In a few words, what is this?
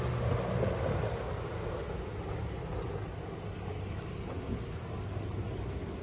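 car engine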